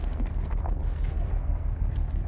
Sahurs, France - Boat
A boat is passing by on the Seine river and an hopper dredger is cleaning constantly the river bed.